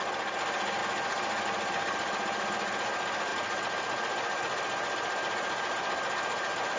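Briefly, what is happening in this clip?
KAI CC 206 diesel-electric locomotive idling close by: a steady engine run with a constant whine over it.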